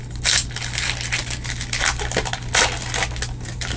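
Foil wrapper of a trading-card pack being opened by hand, crinkling with sharp crackles about half a second in, at two seconds and near three seconds, over a steady low hum.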